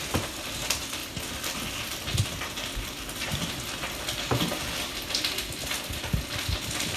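Potstickers frying in oil in a pan: a faint, steady sizzle with scattered small crackles and pops.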